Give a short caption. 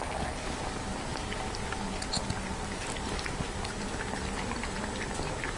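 Siberian husky puppies eating from a metal bowl: irregular chewing and many small clicks as they feed and jostle.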